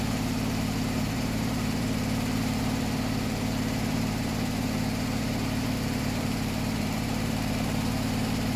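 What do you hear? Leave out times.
Circular sawmill running: the engine driving the large circular saw blade drones steadily.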